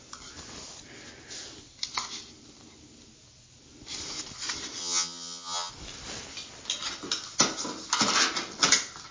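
Scattered light clicks and rattles of a ceiling fan's receiver box and its wires being handled and fitted up into the ceiling mounting bracket, with a quieter stretch about two and a half to three and a half seconds in.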